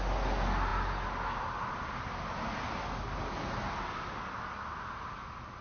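Road noise of a passing vehicle, loudest about half a second in and slowly fading away.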